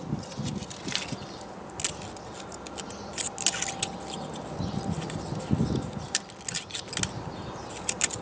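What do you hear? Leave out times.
Sharp metallic clicks and light scraping of a small hand tool against the exposed camshaft and valve buckets of a BMW K75 cylinder head while the valve gap is checked, with a few dull handling bumps.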